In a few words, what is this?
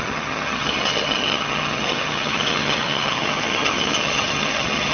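RC car motor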